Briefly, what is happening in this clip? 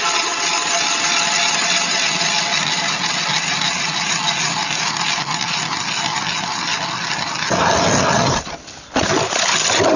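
Hand ice auger cutting into lake ice: a steady scraping grind with a faint ringing tone as the spiral blades shave the ice.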